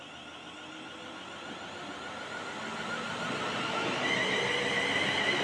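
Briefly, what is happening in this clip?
Class 350 Desiro electric multiple unit running past on the rails, growing steadily louder as it nears and draws alongside.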